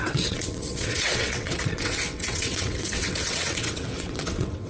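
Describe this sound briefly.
Pokémon trading cards being handled, each card slid off a stack and flicked to the front, making an irregular run of quick papery rustles and snaps.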